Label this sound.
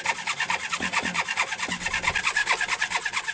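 hand saw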